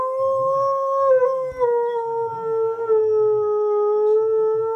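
A young husky-malamute mix dog howling: one long howl that drops slightly in pitch a couple of times.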